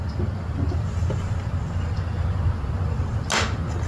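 A metal lock pick with a plastic handle set spinning on a wooden tabletop: faint background hiss, then one sharp knock of the pick on the wood about three and a half seconds in.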